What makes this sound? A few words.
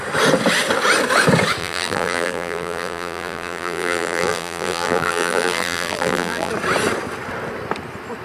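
RC truck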